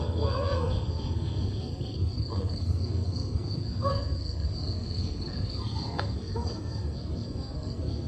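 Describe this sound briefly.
Rural ambience: insects trill steadily at a high pitch.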